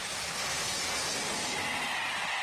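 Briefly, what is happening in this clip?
Electric locomotive hauling a rake of Corail passenger coaches passing at speed.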